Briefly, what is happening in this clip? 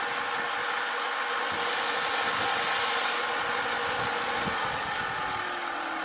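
Benchtop combination belt and disc sander running while a wooden decoy blank is ground against the belt: a steady motor hum under rough abrasive sanding noise.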